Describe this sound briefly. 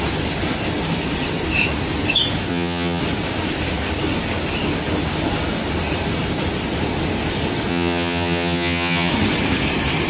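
An empty rake of open freight wagons rolling past, a steady rumble and clatter of wheels over the rails with a few brief high wheel squeals.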